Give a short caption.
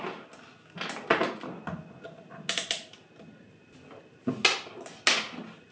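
Handling noise from a multimeter and its test leads on a wooden tabletop: irregular clicks and knocks as the meter is set down and the lead plugs are pushed into its jacks.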